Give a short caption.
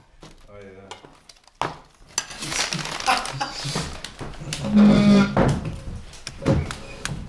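A kitchen knife cutting and clinking against a ceramic plate, with sharp knocks now and then, under indistinct talk.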